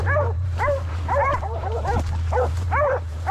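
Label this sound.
dog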